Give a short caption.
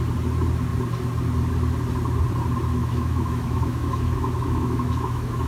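A steady low hum of a running motor.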